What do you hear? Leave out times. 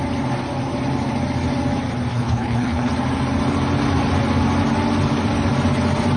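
Ural truck's diesel engine labouring under load as the truck wades through deep water and mud.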